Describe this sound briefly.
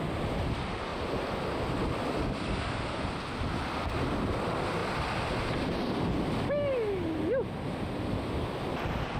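Whitewater rapids rushing loudly and steadily right at the kayak, with water splashing over the boat and the camera.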